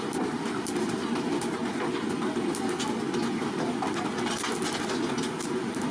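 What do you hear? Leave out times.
Steady rush of a homemade electric blower fan forcing air into a charcoal forge fire, with frequent sharp crackles and pops from the burning charcoal.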